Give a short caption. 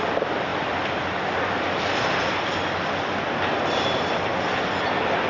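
Hitachi demolition excavator's hydraulic crusher jaws biting through reinforced concrete. The noise is a steady, dense grinding and crunching of concrete and rebar, with the machine's engine running underneath as a low hum.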